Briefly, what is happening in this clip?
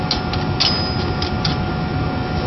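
Small sharp metal clicks as a washer and thumbscrew are fitted by hand onto a slitter blade holder.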